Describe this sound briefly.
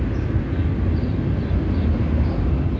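Steady low rumble of a passing BNSF freight train, even in level throughout.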